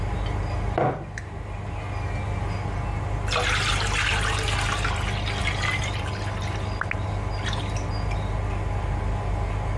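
Milk being poured from a glass bowl into a saucepan, heard as a splashing pour for a couple of seconds starting about three and a half seconds in. A sharp knock about a second in and a quick double clink near seven seconds, over a steady low hum.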